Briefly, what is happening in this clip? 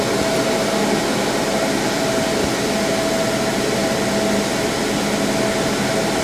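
Laser marking machine running: a steady hum of fan noise with a constant mid-pitched tone.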